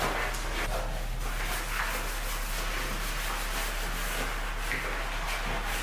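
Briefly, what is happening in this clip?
Sponge in a rubber-gloved hand scrubbing soapy tile and metal shower fixtures.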